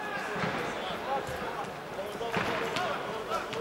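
Football kicked between players, a few dull thuds of boot on ball, with players' shouts from the pitch over the open-air background.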